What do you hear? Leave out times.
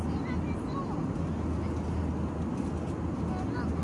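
Steady roar of engine and air noise inside a passenger jet's cabin, with a low hum underneath.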